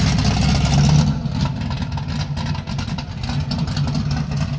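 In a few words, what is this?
car engine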